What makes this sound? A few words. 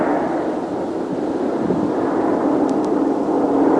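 rushing noise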